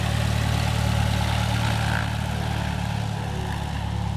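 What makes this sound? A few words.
aircraft engine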